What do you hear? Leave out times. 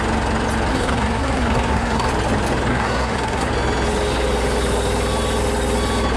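Old yellow forklift's engine running steadily as the forklift moves off.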